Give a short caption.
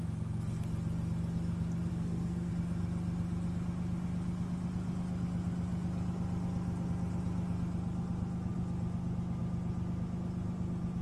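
Nissan 300ZX Z31's turbocharged 3.0-litre V6 idling steadily just after starting.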